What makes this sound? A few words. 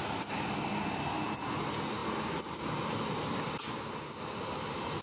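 cutting tool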